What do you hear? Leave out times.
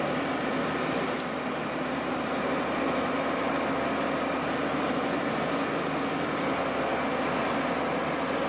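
Horizontal directional drilling rig's engine and hydraulics running steadily, with a thin high whine held above the engine noise.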